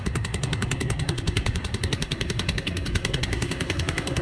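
A small engine running steadily with a fast, even chugging pulse, about ten beats a second.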